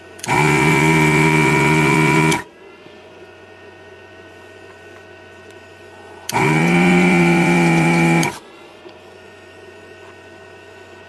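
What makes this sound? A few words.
vacuum pump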